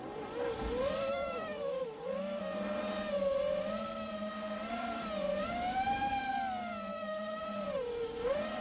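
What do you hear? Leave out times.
Brushless motors and propellers of a 6-inch FPV quadcopter, heard from on board, whining up and down in pitch with each throttle change.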